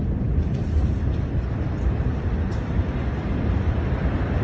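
Steady low rumble in the aftermath of a massive explosion, with a few faint clicks about a second in.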